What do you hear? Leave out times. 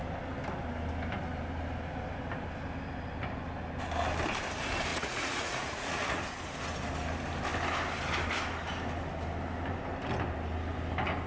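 Doosan tracked excavator's diesel engine running with a steady low hum, while its bucket tears into a wood-frame house: repeated cracking, splintering and crashing of siding and framing.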